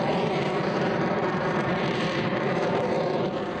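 Fighter jet engine noise: a steady, dense noise with a layer of steady tones, easing slightly near the end.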